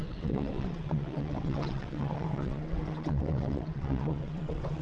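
Small choppy waves slapping and lapping against a boat's hull in irregular surges, with wind buffeting the microphone.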